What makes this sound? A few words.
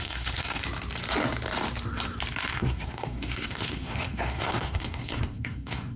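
card pack wrapper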